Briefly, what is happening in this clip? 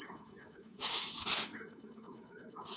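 A cricket trilling.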